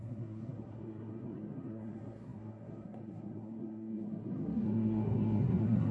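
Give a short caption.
A Mabe refrigerator running.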